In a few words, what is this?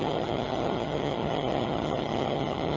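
ocean waves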